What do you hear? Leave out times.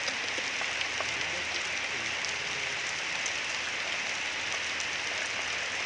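Steady hissing background noise throughout.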